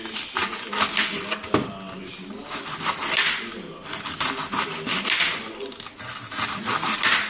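Kitchen knife slicing a raw cabbage into thin shreds on a wooden cutting board: a crisp rasping through the leaves, with the blade knocking sharply on the board about every two seconds.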